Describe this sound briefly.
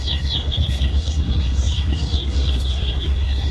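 Caged competition songbirds singing rapid runs of high chirps and short down-sweeping notes, under a steady low rumble.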